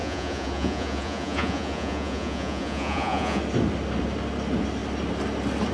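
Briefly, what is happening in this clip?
Engine idling steadily.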